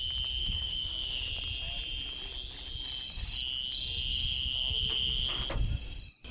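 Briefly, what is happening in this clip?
Night insects, crickets, chirring in a steady high-pitched drone over a low rumble.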